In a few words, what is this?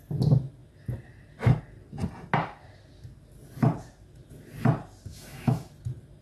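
knife chopping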